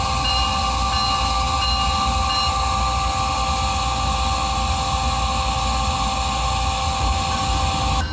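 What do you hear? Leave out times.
Model ACS-64 electric locomotive running slowly along its track: a steady mechanical running sound with a couple of held whining tones.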